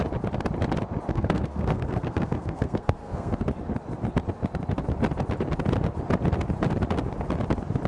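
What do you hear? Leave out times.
Wind buffeting the camera's microphone: a continuous low rumble broken by rapid crackling gusts.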